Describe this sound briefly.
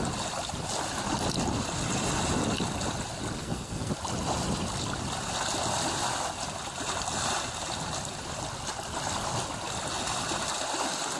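Small waves lapping and gurgling close to the microphone, in an uneven wash.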